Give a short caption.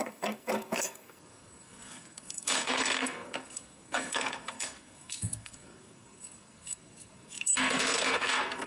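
Metal parts of an old No. 4 hand plane clinking, clicking and scraping as they are handled and taken apart: the lever cap, blade irons and frog being lifted off and set down, in irregular clusters of sharp metallic clinks.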